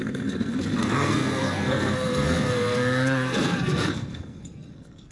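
Motorcycle engine revving hard as the bike takes off, with a loud rushing noise; it holds for a few seconds, then fades away about three and a half seconds in.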